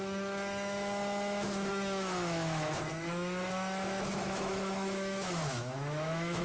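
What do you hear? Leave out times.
Electric centrifugal juicer's motor running with a loud, steady whine, its pitch sagging and recovering several times as celery and lime are pushed down the chute and load the spinning basket.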